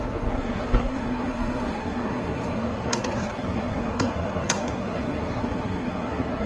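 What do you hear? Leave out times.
Steady kitchen hum with an even mains-like drone, over a large stockpot of water at a rolling boil.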